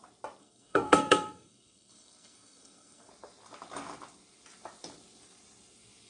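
A wooden spatula scraping diced onion and vegetables off a plate into a non-stick pan: a loud clatter of knocks with a short ringing note about a second in, then softer scrapes and taps.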